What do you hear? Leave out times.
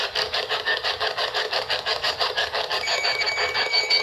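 PSB-11 spirit box sweeping AM and FM radio, a rapid, even chopping of static and radio fragments.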